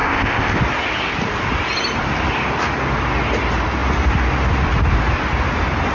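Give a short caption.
Low rumble of wind on the microphone over faint outdoor background noise.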